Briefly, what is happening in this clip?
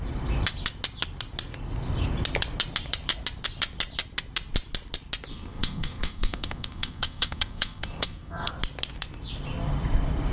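A small round hammerstone tapping along the edge of a stone flake while knapping.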